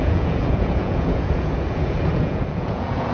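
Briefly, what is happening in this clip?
TPER ETR 350 electric multiple unit (a Stadler FLIRT) rolling slowly past.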